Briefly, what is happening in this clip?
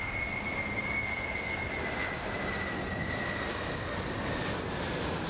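Boeing 747 VC-25A on final approach with its four GE CF6 turbofans running: a steady jet rumble with a high whine that slowly falls in pitch as the aircraft draws nearer.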